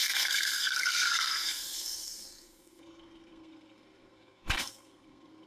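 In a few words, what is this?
aerosol can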